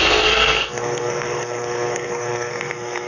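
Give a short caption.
Metal-shop work on a steel-tube frame.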